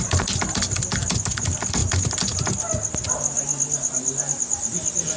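An insect, cricket-like, trilling high and steady in rapid even pulses, under irregular sharp clicks and crackles that stop about three seconds in.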